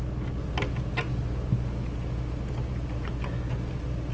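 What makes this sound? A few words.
screwdriver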